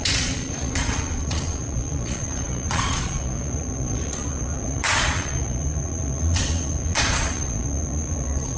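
A patient walking after a total knee replacement: about half a dozen sharp knocks on a hard floor, irregularly spaced a second or two apart, the loudest about five seconds in, over a faint steady high whine.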